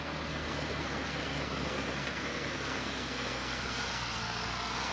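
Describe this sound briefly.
Diesel engine of a Volvo BM A25B articulated dump truck running steadily as the truck drives slowly past close by.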